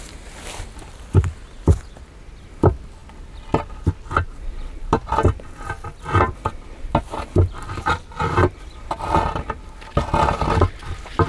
walk through the village with binaural microphones, from time to time manipulating objects. recorded together with Ginte Zulyte. Elke wearing in ear microphones, Ginte listening through headphones.
Portugal